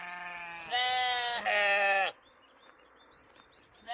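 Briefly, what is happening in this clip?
Sheep bleating: about six wavering bleats in three bunches, some overlapping as from more than one sheep, with short quiet gaps between.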